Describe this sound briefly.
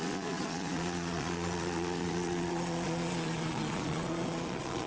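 A vehicle engine running hard and steadily.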